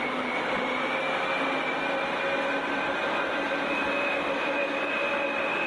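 Loaded Caterpillar 730 articulated dump truck driving past on a dirt track: steady diesel engine and drivetrain noise with a high whine that rises slightly.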